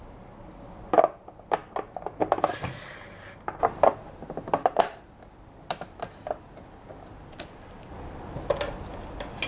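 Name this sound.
plastic packaging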